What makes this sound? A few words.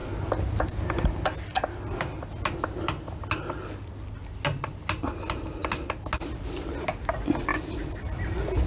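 screwdriver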